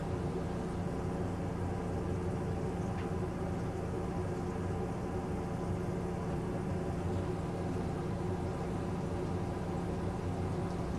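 Steady, loud mechanical hum of a running motor, holding one constant pitch throughout.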